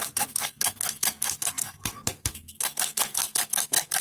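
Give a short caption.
Wire whisk stirring flour into a thick batter in a plastic bowl.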